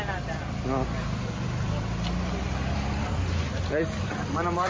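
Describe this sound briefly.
A steady low motor hum runs under people talking nearby.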